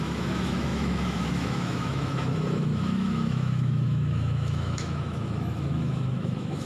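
Road traffic with a low engine rumble that swells louder about halfway through as a vehicle passes. A couple of sharp clinks of a metal fork and spoon on a plate come through as well.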